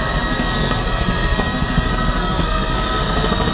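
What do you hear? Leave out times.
Cabin noise of a 1980 Bell 206B3 JetRanger helicopter descending to land: the steady whine of its Allison 250 turboshaft, several high tones held level, over the low drone of the rotor, heard from the front seat.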